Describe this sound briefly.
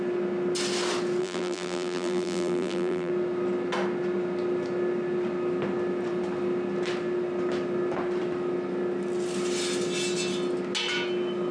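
Steady hum of the EFM coal stoker's blower motor, with scattered light ticks throughout.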